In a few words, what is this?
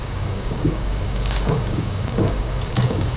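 computer mouse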